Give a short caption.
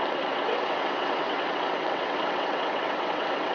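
Diesel railcar idling at the platform.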